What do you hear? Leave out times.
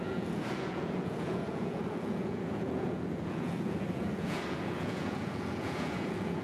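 Small racing kart engines running on an indoor dirt track, a steady loud drone with brief rises in pitch as throttles open.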